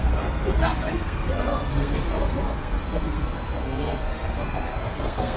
seiji morimoto @ staalplaat berlin
seiji morimoto cleaned the storefront window (with contact micros) at staalplaat.